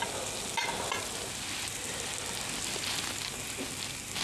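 Food sizzling in a hot frying pan, a steady hiss. Within the first second or so come three sharp clinks of kitchenware.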